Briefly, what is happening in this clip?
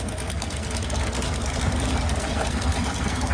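Carbureted V8 engine of a home-built pulling tractor idling steadily on a cold start, after sitting for almost a month.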